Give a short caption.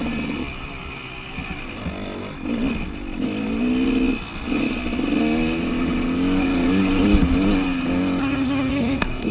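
Dirt bike engine heard close up from the bike itself. It revs up and drops back over and over as the rider opens the throttle, changes gear and eases off along a rough dirt track.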